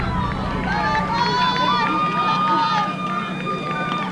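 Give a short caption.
Distant voices of players and spectators calling out.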